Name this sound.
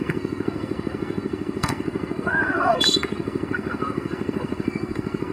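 referee whistle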